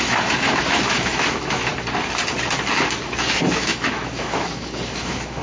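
Children imitating bird calls with short chirps and coos, along with the rustle of a bird costume and footsteps. The calls come thick at first and die away near the end.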